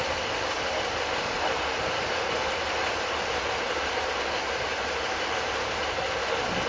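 Class 153 diesel multiple unit's Cummins NT855 diesel engine idling steadily while the unit stands still.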